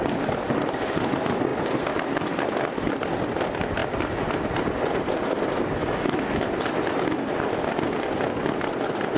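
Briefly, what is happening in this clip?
Dense, continuous crackling and popping of many New Year fireworks and firecrackers going off in many places at once, a steady din of countless overlapping bangs with no single blast standing out.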